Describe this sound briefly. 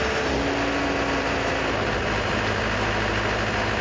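Case 580 Super M II backhoe's four-cylinder turbo diesel engine running steadily, its pitch shifting several times as the machine is moved and worked.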